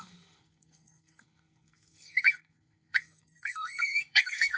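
Husky puppy whining in several high-pitched, wavering cries, short at first and longer and louder in the second half.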